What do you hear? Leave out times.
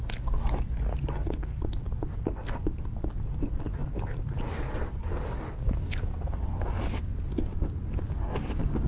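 Close-miked eating sounds of a matcha chestnut cream cake being chewed: many short, wet mouth clicks and smacks as soft sponge and cream are eaten off a spoon.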